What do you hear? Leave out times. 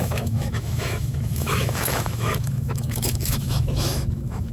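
A dog panting close to the microphone, with scattered small clicks and rustles.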